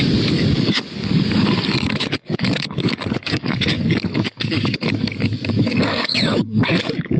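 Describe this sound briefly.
Loud rushing wind-and-water noise on a GoPro camera lowered over the side of a boat.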